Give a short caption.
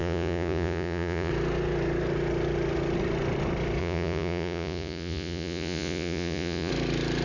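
Sears Roper mini bike's Tecumseh HS50 5-horsepower flathead single-cylinder engine running under load as the bike is ridden.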